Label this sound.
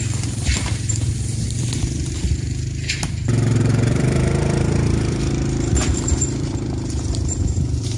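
ATV engine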